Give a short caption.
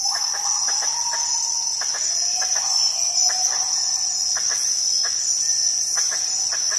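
Rainforest insects, a steady high-pitched drone.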